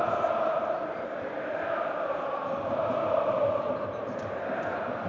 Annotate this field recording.
football league first division match between hertha bsc berlin and fc köln (cologne), begin of the second half, hertha fan chants. the match ended 0:0. the city, the country & me: april 18, 2015